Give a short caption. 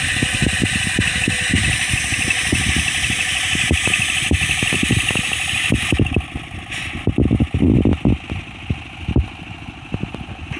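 Engine-driven circular saw bench cutting medang timber.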